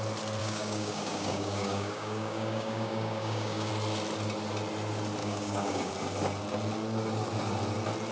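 EGO 52-inch battery-powered zero-turn riding mower running with its electric blade motors humming and the deck cutting through tall, thick dead reeds. The hum sags in pitch a few times around the middle as the motors slow under the heavy load, then picks back up.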